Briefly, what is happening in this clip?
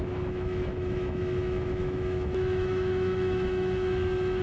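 Outboard motor running under load pushing a boat, holding a steady pitch that steps up slightly a few times. The engine runs smoothly after a blockage in its carburettor fuel line was cleared.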